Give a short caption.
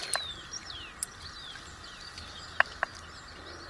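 Hooked asp splashing at the surface as it is played and brought in.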